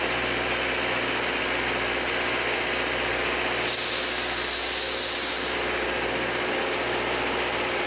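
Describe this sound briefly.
A steady engine hum and running noise from the SL Ginga train moving off slowly, heard from a passenger car; the coaches carry their own diesel engines to help the steam locomotive.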